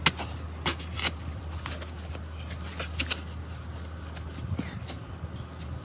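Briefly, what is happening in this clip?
Steel spade digging into garden soil.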